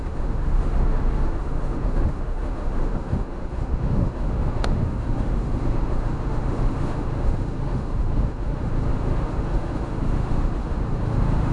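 Bajaj Pulsar NS200 motorcycle's single-cylinder engine running steadily while riding along at a constant speed, mixed with a steady rush of wind and road noise.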